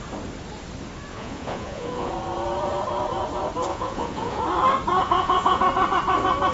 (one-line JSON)
{"title": "Lavacquerie, France - Hens", "date": "2015-08-19 11:20:00", "description": "Hens near the site of Esserres, place of festival and exhibitions\nBinaural recording with Zoom H6", "latitude": "49.68", "longitude": "2.10", "altitude": "169", "timezone": "Europe/Paris"}